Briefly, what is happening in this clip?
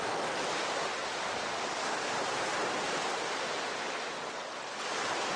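Choppy, wind-driven waves breaking and washing onto a pebble shore as a loud, steady rush, with wind buffeting the microphone.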